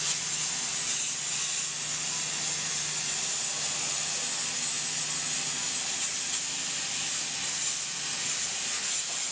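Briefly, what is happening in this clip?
Okuma Howa 2SP-35H twin-spindle CNC lathe running its cycle behind the enclosure window.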